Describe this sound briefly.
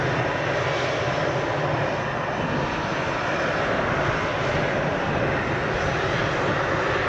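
Twin-engine F/A-18 Hornet fighters taxiing, their General Electric F404 turbofans running steadily at taxi power. The engine noise holds an even loudness with no surge in power.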